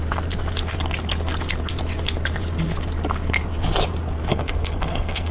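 Close-miked wet chewing and biting of a stuffed sheep-stomach bun in oily chili sauce, a steady run of small sharp mouth clicks.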